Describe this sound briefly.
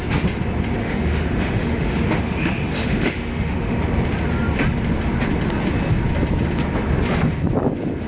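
Moving Rajdhani Express passenger train heard from an open coach door: a steady rumble of wheels on rail, with a clickety-clack of wheels over rail joints and a few brief high wheel squeals as the train takes a curve.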